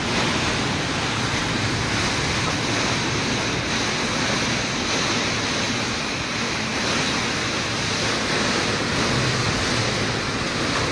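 Typhoon wind and heavy rain, a loud steady rush with gusts swelling and easing.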